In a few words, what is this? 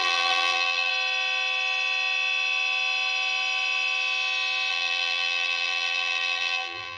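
train horn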